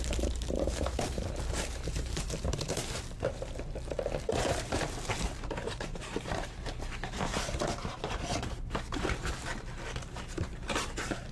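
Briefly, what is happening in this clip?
Foil trading-card pack wrappers crinkling and tearing as packs are ripped open.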